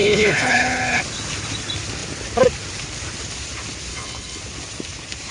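A sheep bleats once near the start, a wavering call lasting about a second. About two and a half seconds in there is a short, sharp sound.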